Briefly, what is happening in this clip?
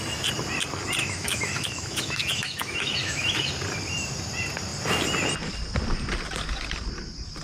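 Steady high-pitched insect chorus in woodland, with a few bird chirps.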